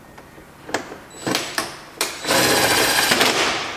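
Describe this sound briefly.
Cordless impact driver driving T30 Torx screws into the bottom of a plastic fender flare. A couple of short blips on the trigger come first.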